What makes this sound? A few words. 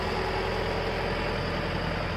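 tractor engine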